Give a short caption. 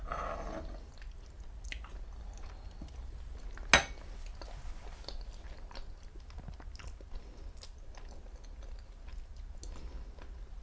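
Close-miked chewing and mouth sounds of someone eating dolma (stuffed vine leaves and stuffed vegetables), with many small clicks and smacks scattered throughout.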